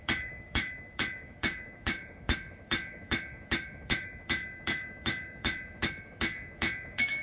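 Hammer blows on red-hot leaf-spring steel lying on an anvil: a steady rhythm of a little over two strikes a second, each with a short bright metallic ring. The hammer's round face is spreading the hot steel wider to forge a cleaver blade. The blows stop shortly before the end.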